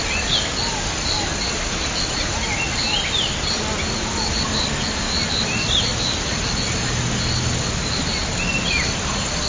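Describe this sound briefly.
Field insects.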